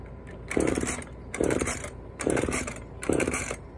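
Gas chainsaw being pull-started, the recoil starter yanked four times at about one pull a second, with a fifth beginning near the end. Each pull gives a short rasp of the cord and the engine turning over, then stops: the engine does not catch.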